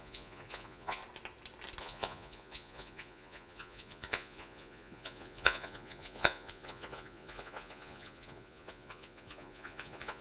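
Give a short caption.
Whiting fillets frying in shallow oil in a skillet, a steady faint sizzle and crackle, with a fork clicking against a glass bowl of egg wash.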